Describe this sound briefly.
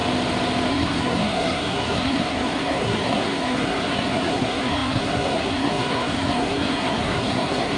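A motor running steadily, a constant mechanical hum with several fixed tones and no change in speed.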